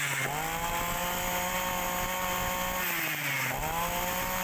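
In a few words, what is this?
brush cutter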